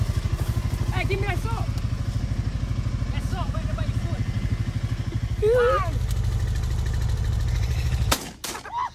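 An engine running at a steady idle with a fast low pulsing, with a few brief shouts over it. The engine sound cuts off abruptly near the end.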